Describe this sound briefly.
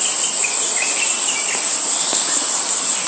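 Steady, high-pitched insect chorus with a fine rapid pulse, over which a few faint short chirps come and go.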